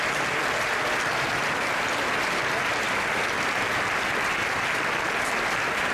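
Large audience applauding steadily, a dense, even clapping that fills the hall.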